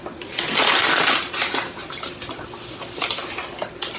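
Paper bag rustling and crinkling as a hand rummages inside it and draws out a slip, loudest about half a second in, then fainter rustles.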